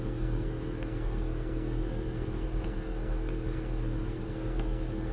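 Steady background hum of a few fixed tones over an even hiss, with a few faint, sharp clicks from a computer mouse scattered through.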